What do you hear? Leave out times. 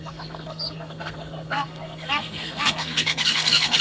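Blacksmith lapwings calling.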